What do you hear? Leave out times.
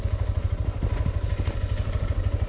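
Honda CB200X's single-cylinder engine running under way, with a steady rush of riding wind.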